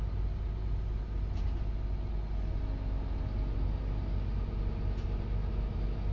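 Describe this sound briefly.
Scania OmniCity CN230UB single-deck bus running under way, heard from inside the passenger saloon: a steady low diesel engine and drivetrain rumble with road noise.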